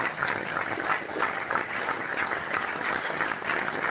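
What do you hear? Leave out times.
Audience applauding steadily, a dense patter of hand claps.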